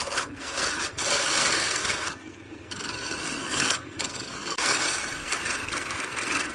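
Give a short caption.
A turning gouge cutting a spinning lathe blank made of colored pencils set in epoxy: a continuous scraping cut, broken several times by short gaps as the tool comes off the work between passes.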